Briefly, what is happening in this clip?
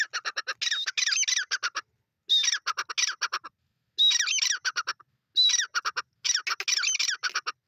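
Grey francolin calling.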